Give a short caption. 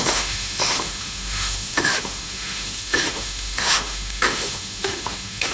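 Bitter gourd and egg frying in oil in a pan, a steady sizzle broken by many irregular clacks and scrapes of a spatula stirring against the pan.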